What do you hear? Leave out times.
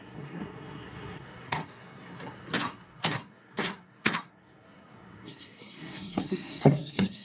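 Workshop knocking on a subwoofer cabinet's wooden panels: sharp knocks and clicks in irregular runs.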